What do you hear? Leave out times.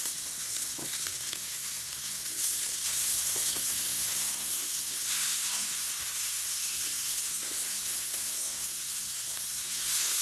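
Bone-in rib steak, mushrooms and green capsicum rings sizzling on a hot ribbed grill plate: a steady hiss with small crackles and pops, swelling louder a few times.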